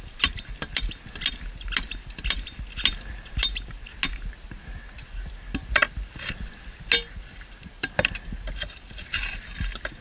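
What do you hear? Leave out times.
Underwater, a metal bar striking the steel door of a sunken ship.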